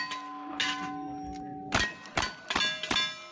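Revolver shots hitting steel plate targets, each hit leaving the plate ringing: one shot right at the start, then after a pause of about a second, five quick shots at about two a second, each followed by a ringing clang.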